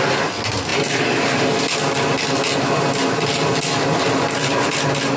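Shark AX950 Apex DuoClean upright vacuum running under power from its hose switch, with irregular clattering knocks over the motor's steady noise. Near the end it is switched off and its motor runs down.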